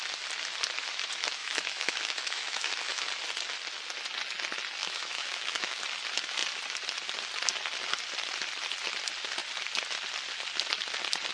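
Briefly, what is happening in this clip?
Steady rain falling on pond water and wet paving.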